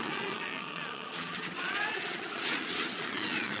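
Battle-scene film soundtrack of an orc army charging: many voices yelling war cries over a dense, steady din of the crowd.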